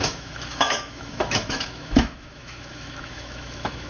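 An egg sizzling steadily in a cast iron skillet, with several clattering knocks from kitchen utensils being handled and one heavier thump about two seconds in.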